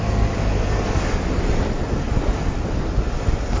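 Wind rushing over the microphone of a moving scooter, a steady low rumble, with the 2016 Vespa Primavera 150's small single-cylinder engine running underneath at cruising speed.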